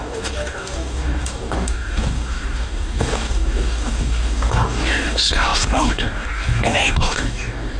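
Hushed whispering voices, with scattered sharp clicks and a low steady rumble underneath.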